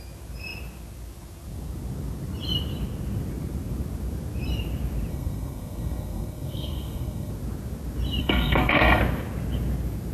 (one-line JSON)
{"title": "Hercules St, Dulwich Hill NSW, Australia - Skateboard Park", "date": "2017-09-22 13:15:00", "description": "Skateboarders, cars passing & a plane", "latitude": "-33.91", "longitude": "151.14", "altitude": "16", "timezone": "Australia/Sydney"}